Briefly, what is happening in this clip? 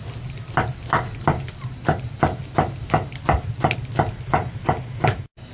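Long knife slicing cassava roots into thin rounds on a wooden chopping block.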